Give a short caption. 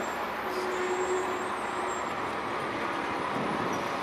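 Steady city traffic noise.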